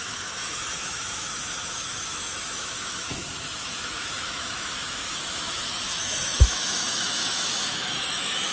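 Steady loud hiss of compressed air from a pneumatic meat patty forming machine's air lines, with two short low knocks partway through.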